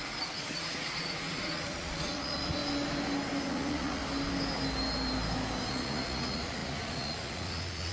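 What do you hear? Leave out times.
DJI Flame Wheel quadcopter flying.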